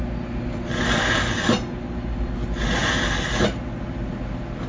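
A kitchen knife being drawn through a small handheld knife sharpener: slow scraping strokes, each just under a second long, about one every two seconds.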